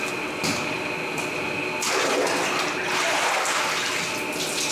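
Water running steadily, swelling a little past the middle, with a few light knocks.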